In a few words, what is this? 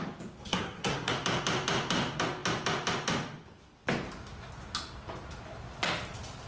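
hammer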